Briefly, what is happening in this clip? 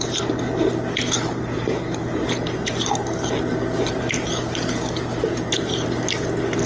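Close-up mouth sounds of a person biting into and crunching a hard, brittle piece held to the lips.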